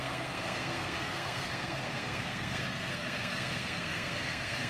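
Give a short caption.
Twin turboprop engines of an ATR 72-600 airliner running steadily at taxi power, a constant propeller drone with an even engine hum.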